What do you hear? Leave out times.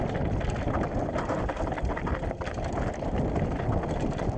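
Wind buffeting the camera's microphone and mountain-bike tyres rolling over a dirt and gravel trail on a downhill descent, with scattered knocks and rattles over bumps.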